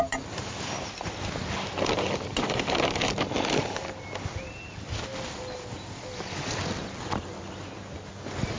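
Hands handling potted plants and compost: a quick run of small clicks at the start, then a couple of seconds of rustling and scuffing, with lighter handling noises after.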